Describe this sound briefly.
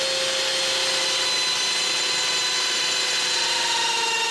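A lathe runs with a steady machine noise.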